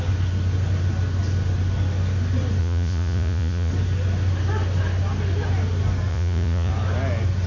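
Steady low hum from the stage amplifiers and sound system between songs, with faint crowd voices underneath.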